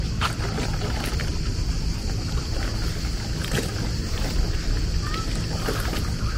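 Steady outdoor background noise: a low rumble under a continuous high-pitched hiss, with scattered light ticks.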